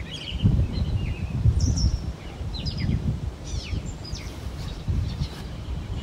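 Small birds chirping in short, scattered calls, over low gusts of wind on the microphone.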